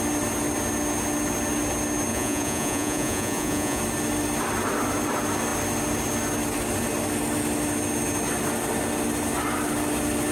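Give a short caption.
EMCO CNC lathe running: a steady mechanical hum made of several held tones over a broad hiss, with a few short swells as its axes and turret move.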